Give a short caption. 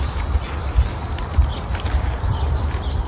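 Grass and weeds being cut by hand at ground level: a run of crisp snips and rustles, with a few low thumps.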